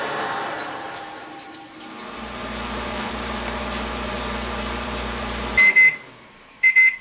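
A fading ringing tone, then a microwave oven running with a steady low mains hum that cuts off suddenly a little after five and a half seconds in as the cook time runs out. High beeps in quick pairs, about once a second, follow: the oven's end-of-cycle signal.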